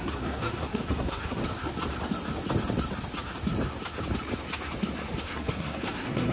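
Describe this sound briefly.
GWR 4575-class Prairie tank locomotive No. 5552 working a train.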